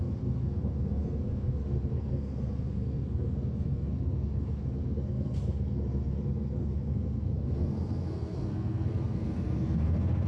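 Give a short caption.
Caterpillar C13 diesel engine of a 2009 NABI 40-foot transit bus, heard from on board and running with a steady low drone.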